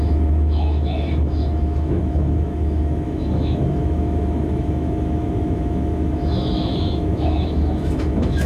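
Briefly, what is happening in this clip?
Locomotive running along the track, heard from inside its cab: a steady low drone with a constant hum and rolling rail noise.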